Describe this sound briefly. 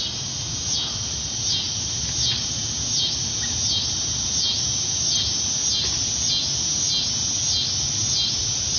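A chorus of insects calling in the trees.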